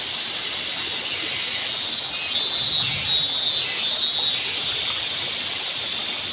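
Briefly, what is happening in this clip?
Shallow river flowing over a riffle under a steady high hiss.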